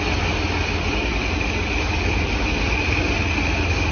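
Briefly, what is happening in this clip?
Supercharged 427-cubic-inch LS V8 (Dart LS Next block, ProCharger F1X centrifugal supercharger) idling steadily. It has a deep, even low end and a high whine over it that swells and fades.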